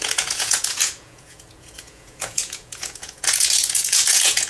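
Foil trading-card pack wrapper crinkling as hands handle it and pull it open. It crackles for about a second, goes quiet for about two seconds, then crinkles louder near the end.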